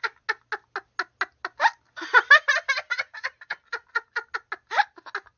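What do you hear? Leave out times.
Laughter.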